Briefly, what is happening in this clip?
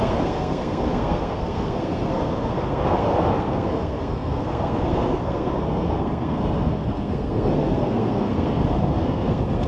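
Wind rushing over the microphone of an action camera on a tandem paraglider in flight, loud and steady, swelling and easing slowly.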